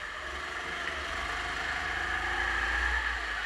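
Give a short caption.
Racing kart engine heard onboard, running under load with its pitch rising in long sweeps as it accelerates and falling back as it slows for corners.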